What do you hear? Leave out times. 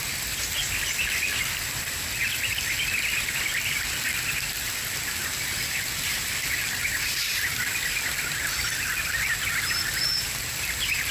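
Steady light rain on an open rural plot, with scattered high chirping calls and a few sharp ticks.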